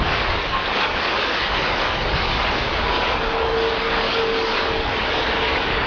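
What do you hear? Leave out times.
Boeing 787-8 Dreamliner on final approach passing low overhead: its Rolls-Royce Trent 1000 turbofans and the airframe give a loud, steady jet roar with a faint whine, holding for the whole pass.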